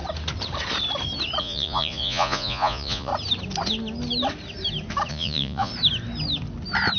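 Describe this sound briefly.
Chickens.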